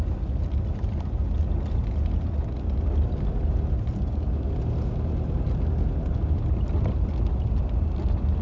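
A car driving at low speed, its engine and tyre noise a steady low rumble as heard from inside the cabin.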